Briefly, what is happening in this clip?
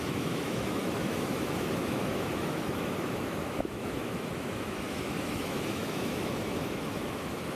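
Ocean surf breaking and washing up the beach in a steady rush, with wind blowing on the microphone.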